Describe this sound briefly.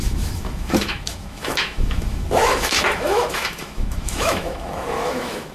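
Rustling and scraping from papers and a bag being handled, in several short bursts with a few clicks.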